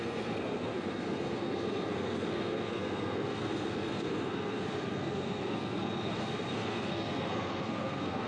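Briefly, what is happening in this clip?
Loaded Norfolk Southern freight train rolling past on Horseshoe Curve: a steady rumble of cars and wheels on the rails with high-pitched flange squeal that comes and goes. The train's two rear-end helper diesel locomotives, led by a GE AC44C6M, pass as they push it upgrade.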